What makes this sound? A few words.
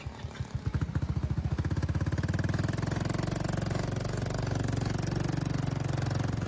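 motorcycle engine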